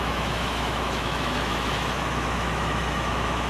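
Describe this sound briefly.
City street traffic: vehicles running and passing steadily, with a constant low engine rumble under the noise of the street.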